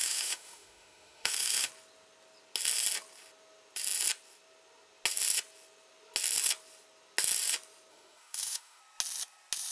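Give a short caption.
Stick-welding arc on thin-walled steel tube, crackling in short bursts as the electrode's arc is struck and broken again and again in a stitch technique.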